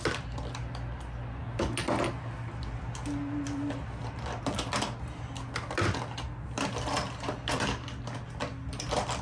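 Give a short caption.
Makeup bottles and compacts clicking and knocking together as they are handled and packed away: irregular sharp clicks.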